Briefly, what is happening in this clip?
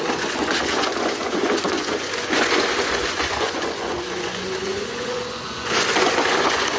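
Upright vacuum cleaner running as it sucks up a pile of small rubber bands and grit, which rattle and crunch through the machine over the steady motor hum.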